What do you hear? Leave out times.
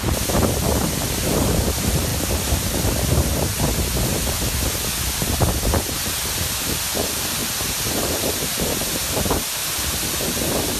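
A waterfall's water falling and crashing in a steady, loud rush, with wind buffeting the microphone.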